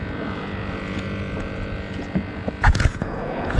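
Spinning rod and reel being cast: a brief swish about three seconds in and a sharp click about a second later, over a steady faint hum.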